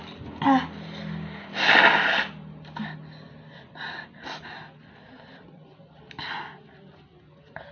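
A short gasp, then a hard nose blow into a paper tissue, followed by several short sniffs and sharp breaths. Her nose is running from the chili heat of the spicy snacks.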